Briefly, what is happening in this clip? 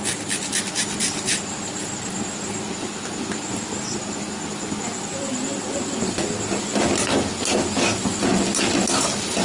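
Diced potato and onion sizzling in oil in a steel kadai, with a metal spatula scraping and stirring.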